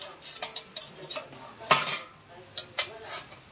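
A metal utensil clinking and scraping against an air fryer's nonstick basket and drawer: a run of light clicks and knocks, with one louder knock about one and a half seconds in.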